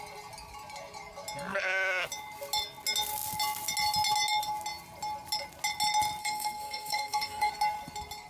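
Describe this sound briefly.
Bells on a grazing flock of sheep, clanking and tinkling continuously.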